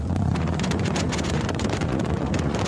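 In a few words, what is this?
motorcycle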